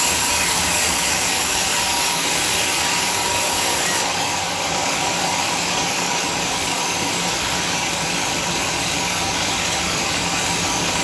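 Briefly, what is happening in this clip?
Sawmill band saw running as its new blade rips lengthwise through a teak beam.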